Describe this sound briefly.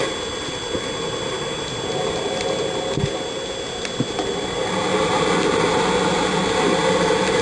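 Underwater sound picked up through a camera housing: a steady hiss with a faint high whine, and scattered sharp clicks and crackling.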